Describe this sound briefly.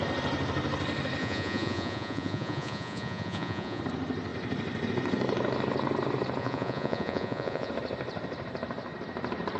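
Helicopter flying nearby.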